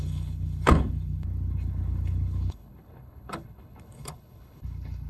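A car door shuts with one loud thud about half a second in, over a steady low hum. After a sudden drop to quiet, a key turning in a car's door lock gives two sharp clicks, and the low hum comes back near the end.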